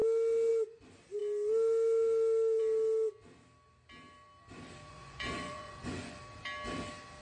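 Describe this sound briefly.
Small 4-4-0 steam locomotive sounding two whistle blasts.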